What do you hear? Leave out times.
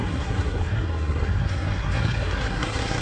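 Motorcycle horn tooting over the steady low rumble of a dirt-trail ride. The horn gives a long toot.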